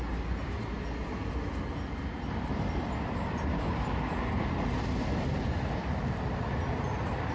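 Steady street traffic: cars passing on the road beside the tram track, with a Hiroden 3950-series streetcar approaching along the street-running line.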